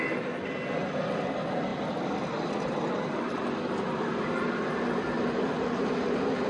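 O-gauge three-rail model trains running on a layout: a steady rumble of wheels and motors on the track.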